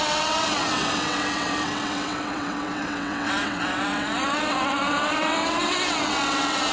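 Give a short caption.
Small nitro RC car engine running on petrol, its pitch rising and falling as it revs up and down.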